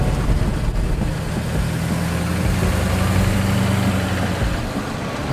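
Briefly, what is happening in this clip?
Duramax turbo-diesel engine in a Humvee running while driving, heard from inside the cab: a steady low engine note with road noise.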